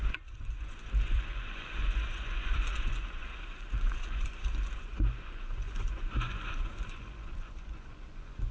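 Decathlon Rockrider 6.5 mountain bike rattling over a rough dirt trail, with wind rumbling on the helmet camera's microphone and scattered ticks. A sharp knock comes about half a second in and a heavier thump about five seconds in.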